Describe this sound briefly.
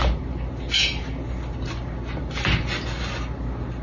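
Thin wooden cutout letters tapping and clicking against a wooden board and the wooden sign as they are dipped in glue and pressed into place, with scattered light taps and some rubbing of fingers on wood.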